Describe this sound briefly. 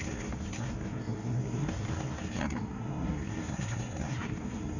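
Hands squeezing and crumbling wet sand-cement chunks under water in a plastic basin: sloshing and splashing with scattered gritty crackles. A steady low rumble lies under it throughout and is the loudest part.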